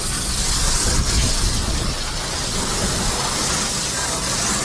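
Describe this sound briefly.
Water jetting from a deck-wash hose's pistol-grip spray nozzle onto a boat's EVA foam deck and icebox lid, a steady hiss of spray as the deck is hosed down.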